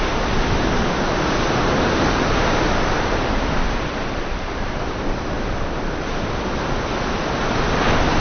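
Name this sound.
ocean waves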